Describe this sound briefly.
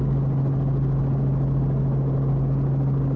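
Robinson R44 helicopter heard from inside the cabin while hover-taxiing: a steady, loud hum of rotor and engine with a constant low drone that does not change.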